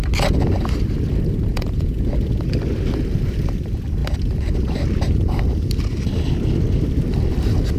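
Steady wind buffeting the microphone, a loud low rumble, with a few faint clicks scattered through it.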